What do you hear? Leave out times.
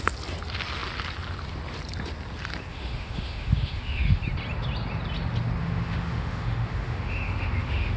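Outdoor creekside ambience.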